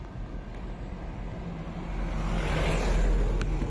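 A truck passing on the road close by, its engine rumble and tyre noise swelling to a peak about three seconds in and then easing off.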